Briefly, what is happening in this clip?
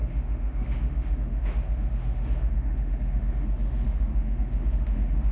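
Heavy truck's diesel engine idling: a steady low rumble heard inside the cab, with a few faint small ticks of a knife working on wire insulation.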